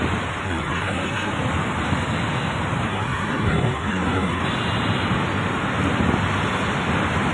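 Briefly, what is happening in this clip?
Steady road traffic noise with wind buffeting the microphone.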